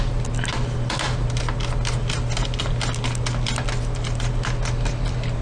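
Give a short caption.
Small Phillips screwdriver turning out screws in the plastic bottom case of an Acer Aspire E5-522 laptop: irregular light clicks and ticks over a steady low hum.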